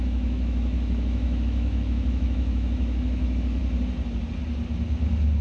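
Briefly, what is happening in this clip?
Race engine idling on an engine dyno at about 1,450 rpm with no load, a loud steady low rumble.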